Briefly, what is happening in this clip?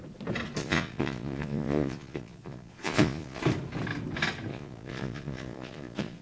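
Irregular thumps and knocks on a stage: feet stamping and running on the floorboards, and a metal folding chair being handled and set down.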